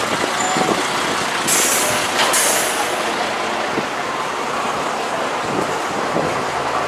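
City bus stopped at the kerb releasing compressed air: two short, loud hisses about one and a half and two seconds in, with a sharp click between them, over steady street noise.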